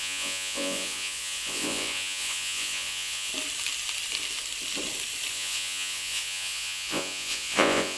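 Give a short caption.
Sliced napa cabbage, carrots and cauliflower sizzling as they stir-fry in hot oil in a nonstick pan, with a steady hiss.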